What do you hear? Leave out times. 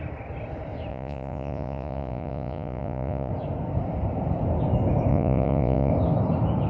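Airbus A330 airliner on final approach to land, its jet engines a rushing rumble with a steady whine, growing steadily louder as it comes closer.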